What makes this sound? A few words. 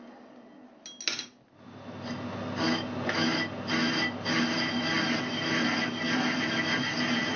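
lathe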